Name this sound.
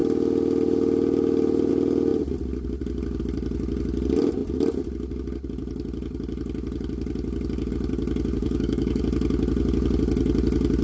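motorcycle engine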